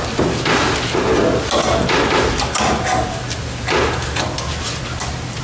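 Irregular metallic clicks and light knocks from a brake pad being pushed into the anti-rattle clips of a caliper bracket; the sharpest click comes just under two seconds in.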